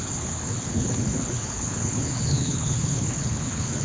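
Insect chorus, a steady high trill, over a low uneven rumble. A faint falling whistle comes about two seconds in.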